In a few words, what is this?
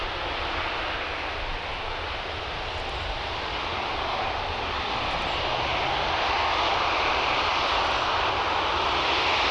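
jet engine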